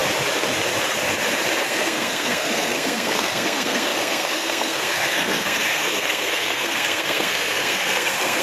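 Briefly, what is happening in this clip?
Rain falling on open water: a steady, even hiss that doesn't let up.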